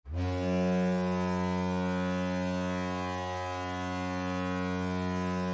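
Kahlenberg Triton S-120 goal horn sounding one long, steady, deep blast, starting a moment in: the ice-hockey goal signal.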